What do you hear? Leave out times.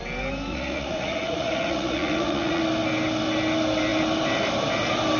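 JCB 3DX backhoe loader's diesel engine running under load as the front bucket levels earth.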